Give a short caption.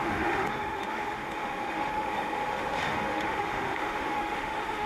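Thundercat racing boat's outboard motor running steadily at speed, with water and wind rushing past the hull, slowly getting a little louder.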